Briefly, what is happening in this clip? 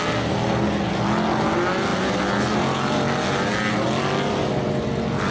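Engines of several stripped-down racing combine harvesters running together, revving up and easing off so their pitches rise and fall over one another.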